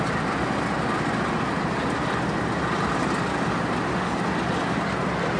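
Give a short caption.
Norfolk Southern diesel locomotives passing close by with their engines running steadily under power, a loud, continuous drone with no breaks.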